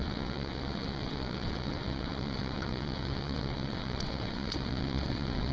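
Wood campfire crackling faintly, with one sharp pop a little under four and a half seconds in, over a steady low rush of wind and water.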